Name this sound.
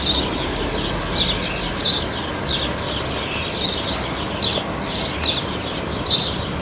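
bird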